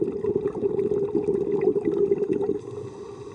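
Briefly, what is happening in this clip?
Scuba diver breathing through a regulator underwater.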